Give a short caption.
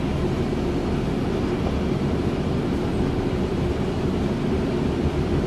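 Scania Citywide city bus running along, heard from inside the passenger cabin: a steady engine and road rumble with a constant low hum.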